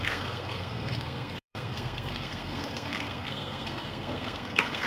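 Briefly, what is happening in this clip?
Chicken curry simmering and frying in a nonstick kadai while it is stirred with a silicone spatula.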